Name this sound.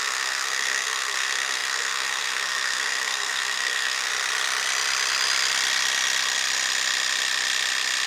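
air compressor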